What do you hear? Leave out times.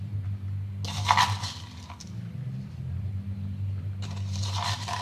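Ground biscuit crumbs being spread by hand over rolled dough on a metal baking tray.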